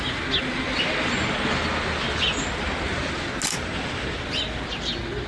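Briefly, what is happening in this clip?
Songbirds chirping faintly in an outdoor ambience.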